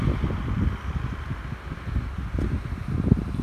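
Low, uneven rumble of wind and handling noise on a handheld microphone as the camera is carried, with a few soft low thuds.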